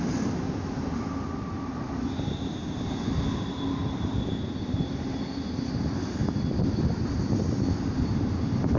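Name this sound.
freight train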